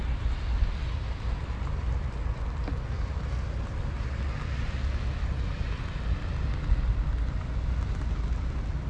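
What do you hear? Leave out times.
Wind rumbling on the microphone over a steady hiss of light rain, with a few faint clicks and knocks.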